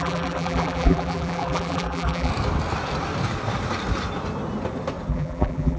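Carriages of a narrow-gauge railway train rolling past over a level crossing, a steady rumble with occasional wheel clicks over the rail joints, dying away near the end as the last carriage clears.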